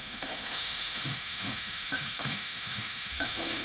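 Seafood and vegetables sizzling in a hot cast-iron pan while a spatula stir-fries them, its scrapes and taps against the pan scattered through the steady hiss, with one sharper click about three and a half seconds in.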